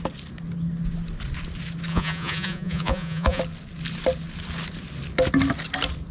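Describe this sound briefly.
Batoning wood with a Gerber LMF II knife: a wooden baton knocks on the knife's spine to drive it through kindling, giving sharp knocks in irregular clusters of a few at a time.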